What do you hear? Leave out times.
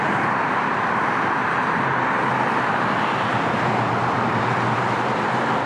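Steady noise of moving vehicles, an even rushing sound with no distinct events.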